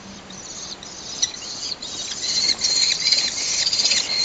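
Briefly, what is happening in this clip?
Kestrel chicks giving rapid, high-pitched wavering begging calls as a parent arrives at the nest with food.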